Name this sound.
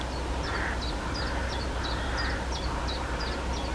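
bird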